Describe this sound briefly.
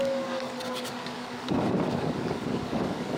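Scattered scraping, crackling and knocks from asphalt shingles being cut with a utility knife and pried up off a roof deck, with boots shifting on the roof, over a steady low hum.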